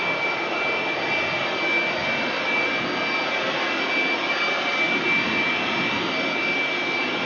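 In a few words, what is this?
power tool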